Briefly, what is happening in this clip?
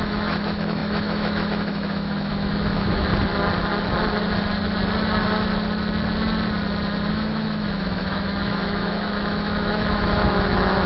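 Quadcopter's brushless 2212 1000KV motors and propellers buzzing in flight, picked up by the onboard camera, with a steady low hum underneath and a higher whine that wavers in pitch as the throttle changes.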